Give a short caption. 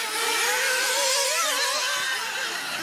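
Several nitro RC buggies' small two-stroke glow engines racing, their high-pitched whines revving up and down and overlapping one another.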